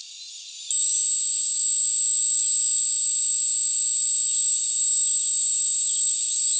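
A sharp click, then about a second in a steady high-pitched whine comes on abruptly and holds: electric dog clippers running.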